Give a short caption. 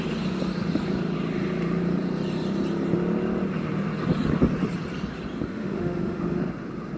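Go-kart engine running on track.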